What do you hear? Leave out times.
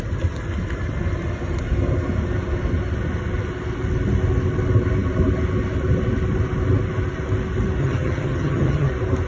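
Wind and road rumble buffeting the microphone of a phone mounted on a moving e-bike.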